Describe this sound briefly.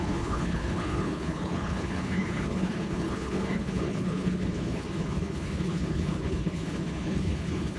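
Car engine heard from inside the cabin, running steadily while driving.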